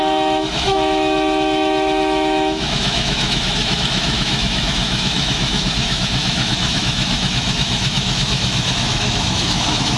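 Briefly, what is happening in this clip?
Horn of twin WDG3A diesel locomotives sounding a chord of several tones.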